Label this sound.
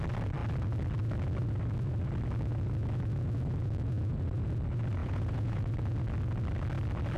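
wind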